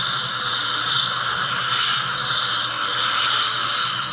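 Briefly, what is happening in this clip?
Dental saliva ejector (suction tube) in a patient's mouth, hissing steadily.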